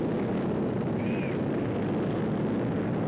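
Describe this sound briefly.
A field of open-class short-track racing motorcycles running together on an indoor dirt track, their engines blending into one steady din.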